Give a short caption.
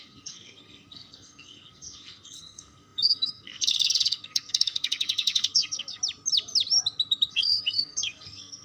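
Domestic canary singing.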